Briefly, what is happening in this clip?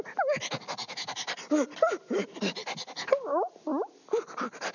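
A person imitating a dog: rapid, excited panting broken by short whimpers and yips that slide up and down in pitch.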